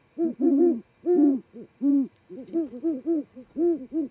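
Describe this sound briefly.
A pair of great horned owls hooting in duet.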